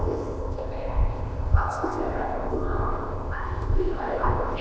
Light Travellers, Wilson Tunnel, Houston, Texas - James Turrell, The Light Inside, Wilson Tunnel, MFAH
Binaural: People walking through the underground tunnel that houses James Turrell's 'The Light Inside', and links the MFAH's two buildings.
Laughing, talking, footsteps, neon buzz, AC
CA14 omnis > Tascam DR100 MK2